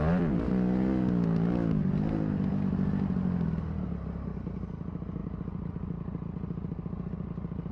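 Motocross dirt bike engine revving up and down as it is ridden over the track, with rushing wind, then easing off about three and a half seconds in and settling to a steady, pulsing idle.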